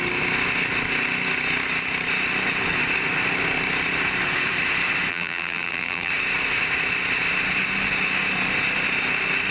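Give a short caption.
Motorcycle engines running at highway speed under heavy wind noise on a helmet-mounted camera's microphone.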